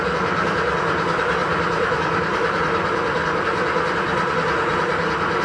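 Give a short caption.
Starter motor cranking the air-cooled flat-six of a 1986 Porsche 911 3.2 Carrera in a steady, even churn without the engine catching: on this first start the fuel lines are still empty, so it has to crank until fuel reaches the engine.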